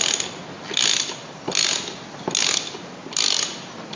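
Socket ratchet clicking as bolts on a Volvo Penta MD2010 engine block are tightened toward 30 newton metres, about five short bursts of clicks a little under a second apart, one for each back-swing of the handle.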